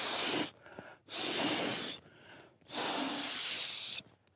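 A person blowing up a Sea to Summit Aeros Premium inflatable pillow by mouth: three long, hissing blows of air into the valve, each about a second long, with short pauses for breath between them.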